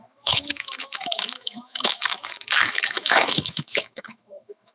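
Foil trading-card pack wrapper being torn open and crinkled by hand: a quick run of crinkles and tearing rustles, loudest about three seconds in.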